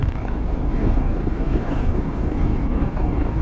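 Motorcycle cruising on a highway: the engine runs steadily under heavy wind rush on the microphone.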